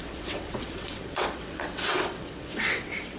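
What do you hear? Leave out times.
Glossy glue slime being poked, pressed and stretched by hand, giving scattered sticky clicks and pops.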